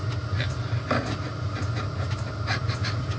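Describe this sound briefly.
Scattered metallic clicks and clinks as steel gear blanks and collars are handled and slid along a steel shaft, over a steady low mechanical hum.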